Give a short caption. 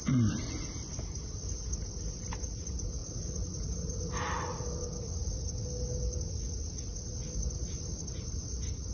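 A steady, high-pitched insect chorus.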